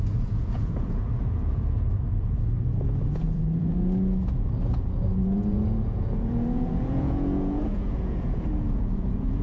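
Mercedes SLK 280's naturally aspirated 3.0-litre V6 accelerating hard over a steady low rumble. The engine note climbs in pitch in a few successive pulls from about two and a half seconds in, then falls away about seven and a half seconds in.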